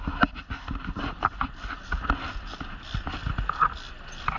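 Low rumble of a boat underway, with irregular knocks and clicks throughout.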